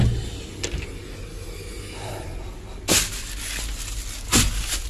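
Knocks, bumps and rustles of someone climbing into an excavator cab, with a sharp knock just after the start and rougher scuffs and bangs about three and four and a half seconds in.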